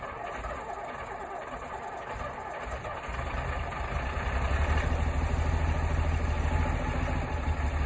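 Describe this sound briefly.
Saurer 2DM military truck's six-cylinder diesel engine running cold just after a cold start.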